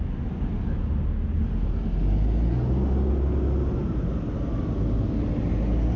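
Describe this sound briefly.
Continuous road and traffic noise heard from a bicycle on a city street.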